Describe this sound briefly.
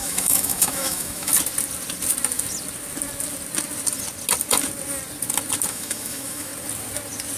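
Flies buzzing steadily close by.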